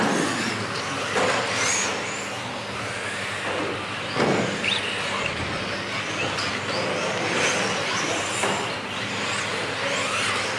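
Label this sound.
RC car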